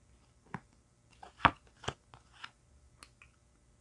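Tarot cards being drawn and handled: a few faint, short snaps and flicks of card stock, the sharpest about one and a half seconds in.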